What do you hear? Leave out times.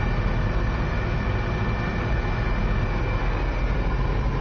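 Car engine and tyre noise heard from inside the cabin while driving, a steady low rumble.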